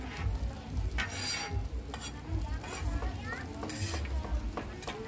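Okonomiyaki sizzling on a flat steel griddle, with a metal spatula scraping and tapping across the griddle surface several times.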